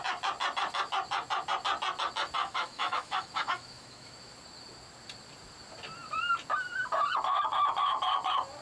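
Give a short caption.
Hens squawking.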